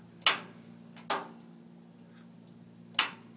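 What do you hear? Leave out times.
Overhead X-ray tube housing's locks clacking as the tube is released and set to its cephalic angle: sharp metallic clacks in pairs.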